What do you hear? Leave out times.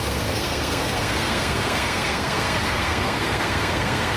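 A GE C44-9W diesel locomotive sounding its multi-chime air horn in long blasts as a freight train approaches.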